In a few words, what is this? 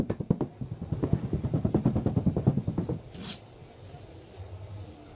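trowel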